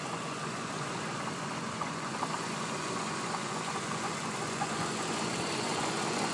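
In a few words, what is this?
car engine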